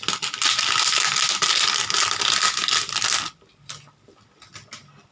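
Plastic seasoning sachet being torn open and crinkled in the hands as the powder is shaken out, a dense crackle that stops abruptly about three seconds in, leaving a few faint ticks.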